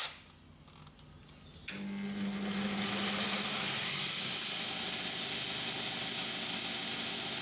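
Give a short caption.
Cordless drill spinning a thin silver-steel rod against a bench grinder wheel, grinding a point on it.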